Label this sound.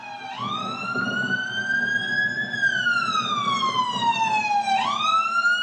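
fire siren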